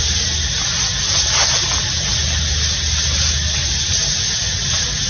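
Steady outdoor background: a constant high hiss and a low rumble, with no distinct event.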